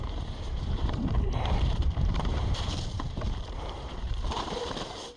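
Wind rushing over a bike-mounted action camera's microphone as a downhill mountain bike rolls fast down a gravel track, with a heavy low rumble and the rattle of tyres and bike over the loose surface. The rush eases off about four and a half seconds in.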